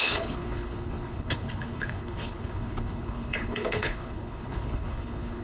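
A cordless impact driver runs in one short burst of about half a second, spinning the pulley nut off an alternator shaft. After it come a few light metallic clicks and clinks as the pulley and nut are handled.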